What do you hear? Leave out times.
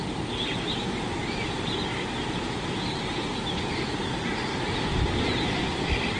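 Wild birds calling.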